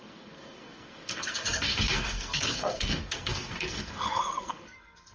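A cat leaping up into a clothes closet and scrambling among the hanging clothes: a run of thumps and clattering starting about a second in, which cuts off suddenly.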